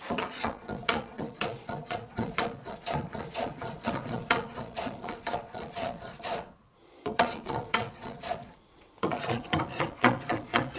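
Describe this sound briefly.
A metal hand plane shaving a hickory handle.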